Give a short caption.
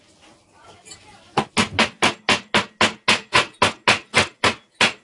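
Hammer striking the metal frame of a sliding window in rapid, evenly spaced blows.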